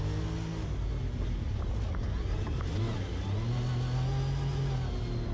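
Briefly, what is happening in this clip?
Side-by-side UTV engine running hard while driving, its revs rising and falling over and over with the throttle, over a steady rush of driving noise.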